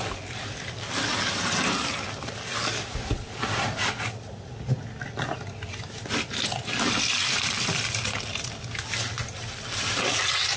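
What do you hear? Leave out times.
Gloved hands squishing and kneading wet, foamy paste, with a soaked sponge pressed into it: wet squelching that comes in irregular louder spells.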